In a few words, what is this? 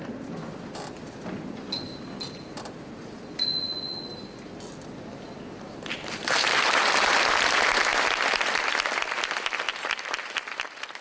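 applause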